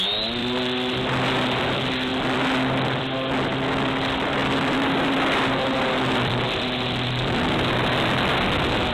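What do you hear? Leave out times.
Parkfun Scout model airplane's motor and propeller, recorded up close from a camera mounted under the plane with air rushing over the microphone.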